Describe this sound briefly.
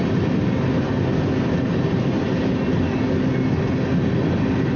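Freight train of hopper cars rolling past close by: a loud, steady rumble of steel wheels on the rails with a continuous clickety-clack over the rail joints.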